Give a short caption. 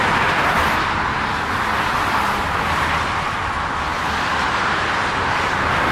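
Continuous motorway traffic: cars passing at speed, their tyre noise swelling and fading one after another.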